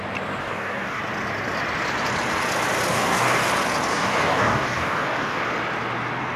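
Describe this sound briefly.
Road traffic: cars passing on the street with steady tyre and engine noise.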